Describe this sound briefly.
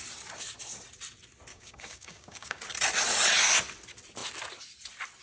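A wood-handled folding knife being handled: rustling and rubbing with a few sharp metal clicks from its lock and lever.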